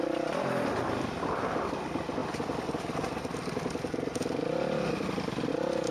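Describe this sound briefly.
Dirt bike engine running hard while being ridden over jumps, its pitch rising and falling again and again as the throttle is opened and rolled off, with a steady rush of wind over it.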